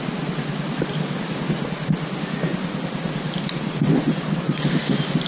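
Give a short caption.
Steady, high-pitched chorus of insects droning without a break.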